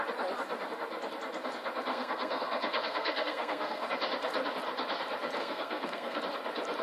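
The Jacobite's steam locomotive chuffing as it hauls its train, a rapid, regular beat of exhaust beats over a hiss.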